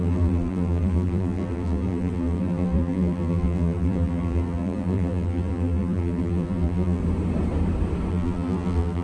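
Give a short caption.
Hankai Tramway streetcar running, heard from inside the car: a steady low rumble of motors and wheels on the rails.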